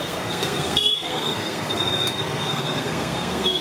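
Busy street traffic: vehicle engines running steadily, with several short horn toots.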